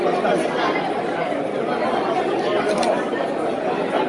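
Crowd chatter: many voices talking over one another at a steady level, with no single speaker standing out.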